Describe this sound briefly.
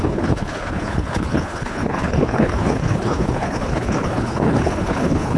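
Gusty wind buffeting the microphone of a bicycle-mounted action camera while riding. A faint, thin, high screech comes from a leaf caught in the bicycle's brake pads.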